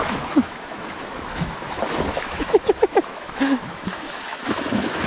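Shallow river water running over a gravel bar in a steady wash, with a few short high squeaks about halfway through.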